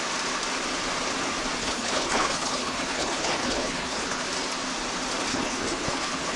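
Steady hiss of heavy rain and tyres on a wet road, heard inside the cab of a camper van on the move.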